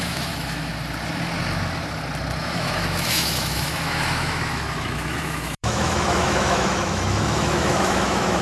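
Toyota FJ Cruiser's 4.0-litre V6 engine running steadily at low speed while off-roading. About five and a half seconds in, the sound cuts out for an instant, then comes back slightly louder.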